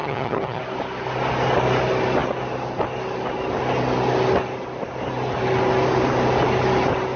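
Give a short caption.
Motorboat engine running steadily underway, a constant low hum, with wind buffeting the microphone in gusts.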